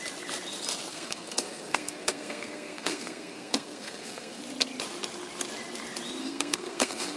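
Dry leaves, twigs and stems crackling and snapping sharply again and again as undergrowth is pushed through and a long stem is pulled and worked. Low repeated bird calls and a few faint chirps sound in the background.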